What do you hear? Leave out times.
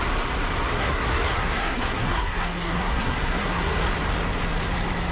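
Diesel engine of a long-distance bus running under way, with road and tyre noise, heard from the driver's cab.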